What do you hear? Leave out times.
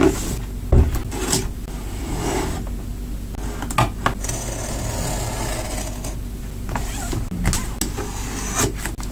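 Handling noise from unboxing: clicks and taps of a smartwatch and cardboard product boxes being picked up and moved.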